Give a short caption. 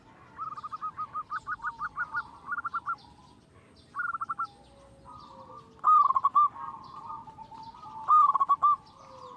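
Zebra doves (perkutut) cooing.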